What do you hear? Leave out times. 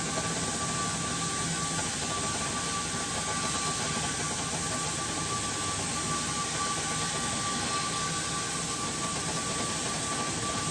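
Steady hiss of an oxy-fuel cutting torch's gas jet burning through steel plate, under a steady high tone and a low hum that comes and goes.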